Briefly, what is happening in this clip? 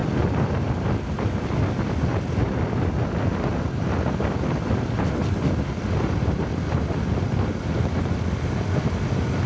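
Wind buffeting the microphone while riding a motorcycle along a road, with engine and tyre noise underneath. The sound is steady and dense, heaviest in the low end.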